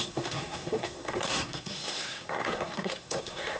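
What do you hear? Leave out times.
Trim strip being pried off the front frame of a Norcold RV refrigerator: a string of sharp clicks and snaps as it pops free.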